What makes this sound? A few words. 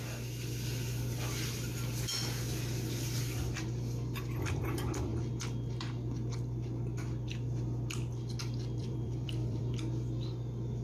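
spoon on pan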